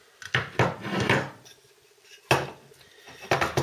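Metal speedometer cases being handled on a wooden table, giving clinks, knocks and scrapes in three short clusters. The sharpest knock comes about two and a half seconds in.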